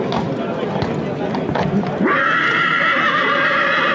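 A horse whinnying once: one long call of about two seconds that starts a little past halfway and is the loudest sound here.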